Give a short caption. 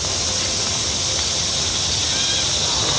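Insects chirring in a steady, high-pitched, unbroken drone.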